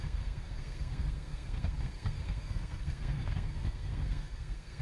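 Motorboat's outboard motor running at speed while towing a tube, drowned under a heavy, uneven rumble of wind buffeting the microphone, with the hiss of the churning wake above it.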